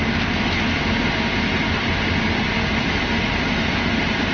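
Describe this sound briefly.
Steady rumble of a GO Transit commuter train rolling slowly into a station, heard from inside the passenger coach.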